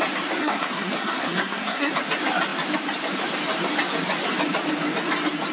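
Popcorn processing line machinery running with a steady hum, under a continuous patter of small ticks from popped kernels tumbling down a stainless steel chute onto an inclined flighted conveyor.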